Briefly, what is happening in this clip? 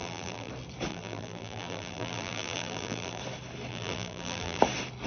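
Soapy sponge being squeezed and worked with dish soap, wet squishing and crackling of the lather in slow repeated swells.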